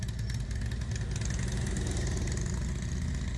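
Harley-Davidson touring motorcycles' V-twin engines running at low revs as the bikes ride slowly away, a steady loud rumble.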